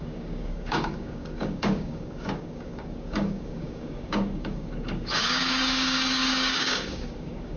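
A few light knocks and clicks, then a cordless drill/driver runs steadily for about a second and a half, driving a screw to fasten the moved junction box into the furnace's sheet-metal cabinet.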